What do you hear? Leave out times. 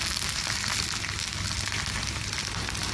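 Food frying in pans, a steady crackling sizzle.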